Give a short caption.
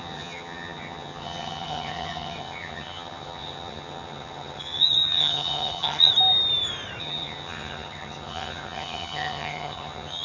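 Hand-turned wooden bird whistles playing bird-like calls.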